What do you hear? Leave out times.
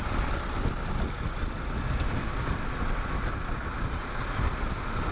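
Steady wind rumble over the microphone while riding a 2023 Kawasaki Ninja 650 at road speed, with the bike's parallel-twin engine running underneath.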